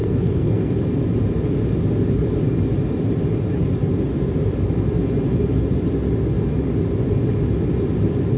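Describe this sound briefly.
Jet airliner's engines at takeoff power and its wheels rumbling on the runway, heard inside the cabin during the takeoff roll: a loud, steady, low rumble.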